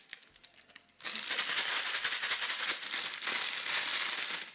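A packet of crushed Mamee Monster dry noodle snack being shaken with its seasoning powder: a loud, dense rattle of the hard noodle bits inside the plastic packet. The rattle starts about a second in and stops just before the end, after quieter crinkling of the packet.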